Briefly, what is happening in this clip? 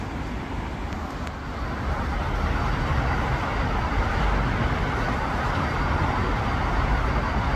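Israel Railways double-deck passenger train moving past the platform.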